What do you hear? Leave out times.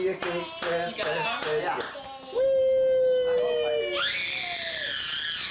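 Young children's voices.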